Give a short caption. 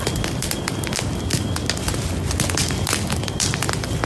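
Campfire of sticks burning, crackling with many irregular sharp pops over a low, steady rush of flames.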